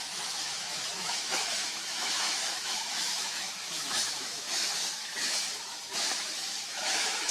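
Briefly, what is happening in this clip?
A steady hissing noise, with irregular brief louder rustles and crackles.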